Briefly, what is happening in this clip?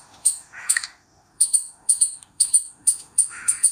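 Palm squirrel calling.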